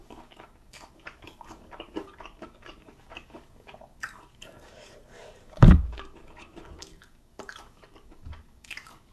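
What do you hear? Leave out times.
Close-up chewing and biting of crispy fried chicken drumsticks, with crunches and small crackles from the coating, and a few sharp knocks scattered through.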